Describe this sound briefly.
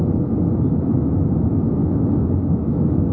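Steady cabin roar of an Airbus A320neo on approach, heard from a seat over the wing: the Pratt & Whitney PW1100G geared turbofan engines and airflow over the wing with flaps extended, with a faint steady tone running through it.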